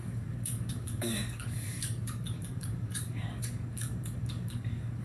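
Mouth clicks and smacks of a child chewing a jelly bean, scattered and irregular, with a sharper one about a second in.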